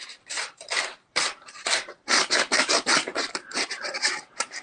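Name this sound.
pencil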